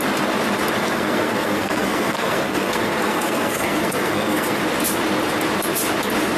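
Wood-fired tin-can rocket stove burning juniper sticks under a pan of milk and water nearly at the boil: a steady hiss with scattered faint crackling ticks.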